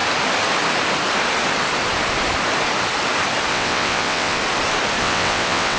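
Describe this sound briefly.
Steady, even rush of a river's flowing water.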